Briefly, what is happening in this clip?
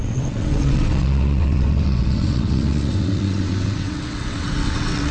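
Jeep engine running steadily while driving.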